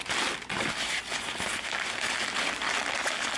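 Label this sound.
plastic bag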